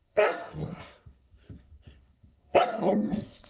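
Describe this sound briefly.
Siberian husky giving short barks and yips.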